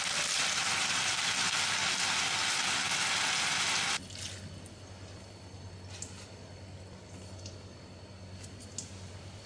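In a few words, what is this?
boiling water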